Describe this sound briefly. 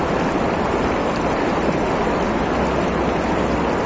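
Mountain river flowing: a steady, even rush of water.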